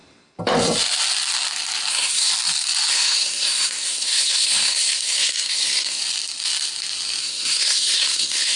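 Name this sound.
frying sausage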